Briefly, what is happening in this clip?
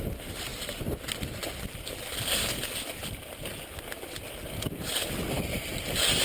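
Mountain bike descending a rough dirt trail, heard through an on-board GoPro Hero HD: a steady rumble of wind and tyres on dirt and dry leaves, with scattered knocks and rattles from the bike over bumps.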